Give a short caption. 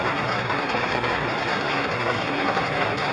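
Batucada drum ensemble playing a sustained roll: many drums rumbling together as one loud, steady wash of sound with no separate beats.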